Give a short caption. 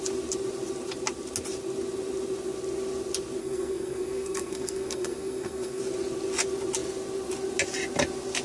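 Light handling clicks and taps of a tweezer and fingers on the plastic and metal of a laptop's opened top case, a few of them sharp, over a steady hum.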